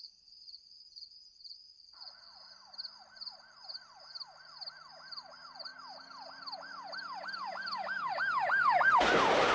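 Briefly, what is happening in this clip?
Crickets chirping in a steady pulse.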